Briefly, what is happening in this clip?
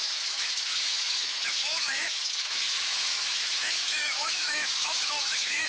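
Ford Escort Mk2 rally car's Pinto four-cylinder engine running hard, heard loud from inside the cabin. The engine note rises and falls through gear changes, under a steady rush of road and tyre noise.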